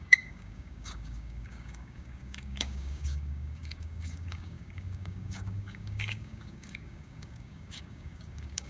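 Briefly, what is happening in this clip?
Clear green putty being squeezed, pressed and stretched by hand, giving faint sticky clicks and crackles over a low rumble.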